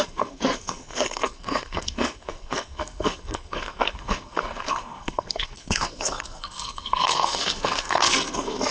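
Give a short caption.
Close-up eating of a chocolate cookie topped with roasted marshmallow: crunchy bites and chewing in a dense stream of quick clicks.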